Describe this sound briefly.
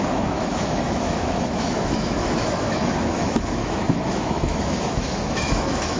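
Freight train of tank cars rolling past close by: the steady, loud rumble and rattle of steel wheels on the rails, with clickety-clack as wheel sets cross rail joints.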